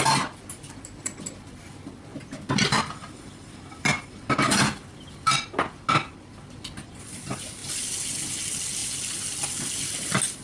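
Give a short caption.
Dishes and cutlery clinking and clattering at a kitchen sink, in many sharp knocks.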